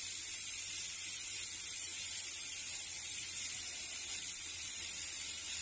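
RT freehub on a mountain bike's rear wheel coasting freely, its three pawls ratcheting over the engagement teeth in a loud, steady, high-pitched buzz, the 'monster cricket' freehub sound. The wheel keeps spinning a long time, a sign that the hub's bearings still run freely after about two months' use.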